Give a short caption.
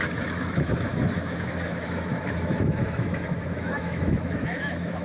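Kubota combine harvesters running steadily in the distance, mixed with wind on the microphone, rustling and footsteps in the cut rice straw, and voices of people in the field.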